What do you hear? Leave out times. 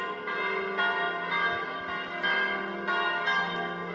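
Several church bells of St Peter and St Paul's bell tower ringing together, strokes following one another in quick succession and each ringing on into the next.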